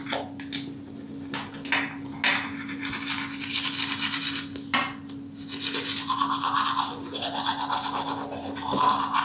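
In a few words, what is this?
toothbrush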